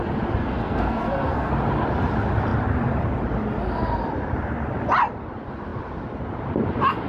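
A dog barks sharply two or three times in the second half, over a steady background hum of outdoor noise.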